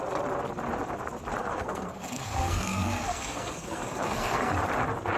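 Steady rumbling noise on board a fishing boat at sea: the boat's engine running, mixed with wind and water.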